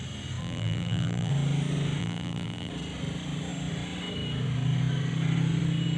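A low, steady engine hum that grows louder about a second in, dips briefly near the middle, then swells again.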